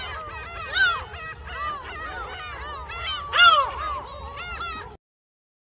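King penguin colony calling: many birds trumpeting at once in overlapping, warbling calls, with a few louder calls standing out. The calls cut off suddenly about five seconds in.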